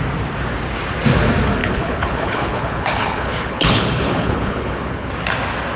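Ice hockey play on a rink: sharp clacks and thuds of sticks striking the puck and the puck or players hitting the boards, about five knocks over a steady arena din, the loudest a little under four seconds in.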